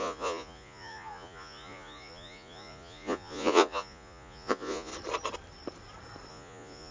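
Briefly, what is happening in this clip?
Kitchen knife chopping green chillies and coriander on a wooden cutting board: irregular sharp knocks, sometimes in quick runs of two or three. Insects chirp steadily in the background, one with an even pulsing chirp.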